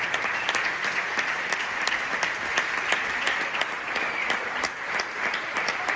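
Audience applauding steadily after a live jazz set, with many individual claps standing out from a dense wash of clapping.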